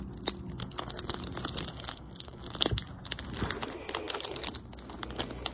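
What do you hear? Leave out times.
Foil Pokémon card booster pack wrapper crinkling and tearing as it is worked open by hand, an irregular run of sharp crackles.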